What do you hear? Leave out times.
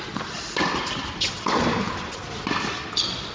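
Tennis rally.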